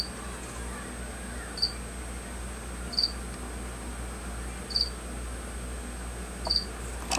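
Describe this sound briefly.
Insect chirping.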